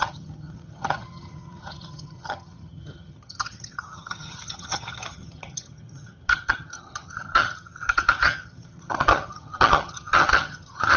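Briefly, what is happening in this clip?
Thick slate pencil being bitten and chewed between the teeth.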